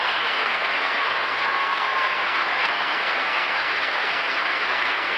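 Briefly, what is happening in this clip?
Theatre audience applauding, a dense, steady clapping that holds at the same level throughout, as the ballet dancers take their bow.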